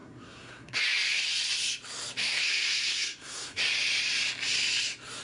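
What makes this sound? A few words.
hiss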